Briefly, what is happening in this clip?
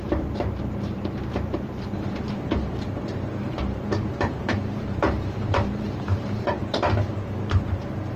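Flour dough being kneaded by hand in a stainless steel bowl: irregular knocks and clicks as the hand and dough press and slap against the metal, over a steady low hum.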